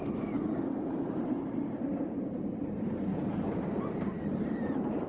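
Nemesis, a Bolliger & Mabillard inverted steel roller coaster, with its train running loudly along the track in a steady, unbroken rumble.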